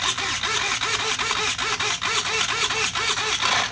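Corona 939MG metal-gear servos driving the wing's elevons back and forth: a whine rising and falling about four times a second over a steady hiss, stopping shortly before the end.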